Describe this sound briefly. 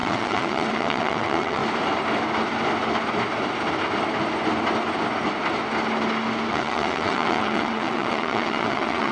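Mobile rock-crushing plant, a jaw crusher feeding a cone crusher, running steadily under load: a continuous rattle and grinding of stone through the crushers and conveyors over the even drone of their diesel engines, with one steady hum throughout.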